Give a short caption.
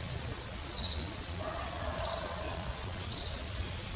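Forest ambience: a steady high-pitched insect drone, with short bird calls scattered through it.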